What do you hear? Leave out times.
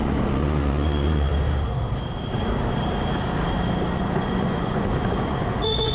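Riding a motorcycle through city traffic: a steady mix of engine and road noise with other vehicles around.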